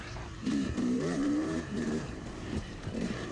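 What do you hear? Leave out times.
Single-cylinder two-stroke Yamaha 250 dirt bike engine, loud and continuous under hard riding.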